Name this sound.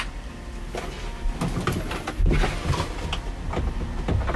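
power drill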